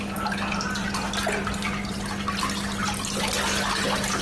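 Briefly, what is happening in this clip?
Water splashing and dripping in a shallow koi pond as hands scoop and stir in it, over a steady low hum.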